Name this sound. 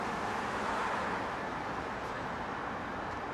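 traffic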